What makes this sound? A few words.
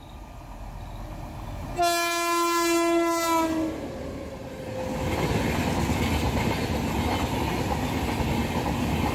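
train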